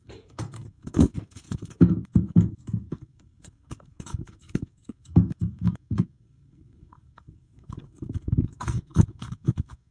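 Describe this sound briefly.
A glass bottle tamping coloured sand down into a clear plastic mug: bursts of quick, soft knocks and thuds with short pauses between them.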